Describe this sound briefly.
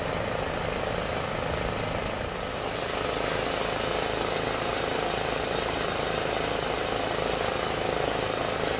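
A motor running steadily, with a couple of steady tones over a mechanical drone.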